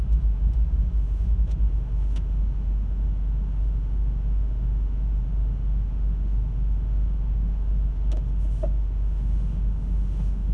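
Low steady rumble inside a car's cabin with the engine idling while stopped in traffic, heavier and more uneven for the first two seconds, with a few faint clicks.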